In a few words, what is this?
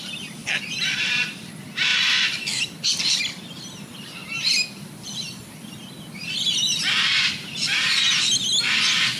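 birds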